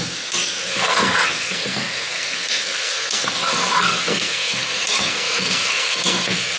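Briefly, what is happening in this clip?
Chicken pieces sizzling as they fry in ginger-garlic paste in an aluminium pressure cooker. A ladle stirs them, scraping and knocking against the pot at irregular intervals.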